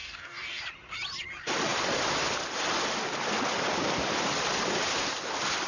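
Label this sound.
sea surf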